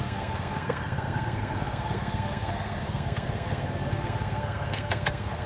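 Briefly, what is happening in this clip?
A steady low rumble, like a motor running.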